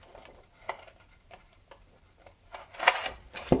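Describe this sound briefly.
Pages of a thick paperback book turned and flipped by hand.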